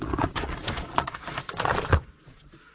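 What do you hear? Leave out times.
A long train rolling past.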